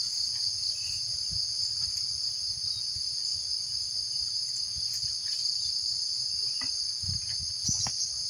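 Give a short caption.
Steady high-pitched chorus of insects running throughout. Under it are soft, irregular low thumps and rustles of gear being handled and footsteps on dry leaf litter.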